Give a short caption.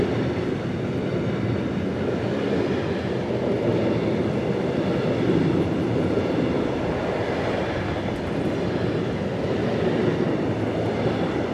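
Siemens Vectron class 193 electric locomotive approaching and passing.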